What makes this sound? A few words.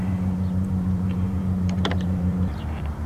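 metal parts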